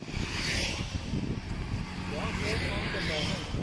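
Rumbling wind noise on the microphone from a moving vehicle travelling along a road, with a faint steady low engine tone; it starts abruptly.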